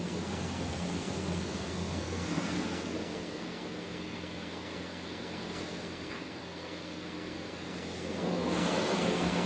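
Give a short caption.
Magic Wand NEXUS automatic car wash spraying water onto the car, heard from inside the cabin: the hiss of spray on the body and glass over a steady machine hum.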